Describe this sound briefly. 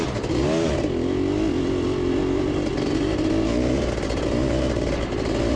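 Honda CR500's 491 cc single-cylinder two-stroke engine revving up and down under load as the bike climbs a rocky trail, its pitch rising and falling constantly.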